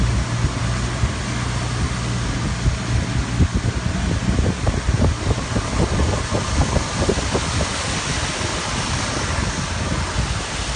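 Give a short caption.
Tour boat's engine running steadily.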